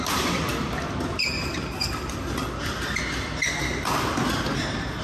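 Badminton rally: rackets striking the shuttlecock with sharp cracks, and court shoes squeaking in short chirps on the court mat as the players move. The hits ring out in a large echoing hall.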